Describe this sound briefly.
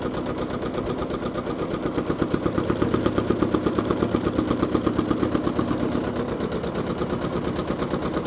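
Janome Skyline S9 sewing machine free-motion stitching, the needle running in a fast, even rhythm whose speed rises and falls a little as the quilt is guided.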